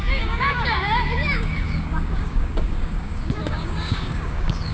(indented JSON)
{
  "title": "中城國小, Yuli Township - Children In the school",
  "date": "2014-09-07 17:35:00",
  "description": "In the school, Children",
  "latitude": "23.32",
  "longitude": "121.32",
  "altitude": "137",
  "timezone": "Asia/Taipei"
}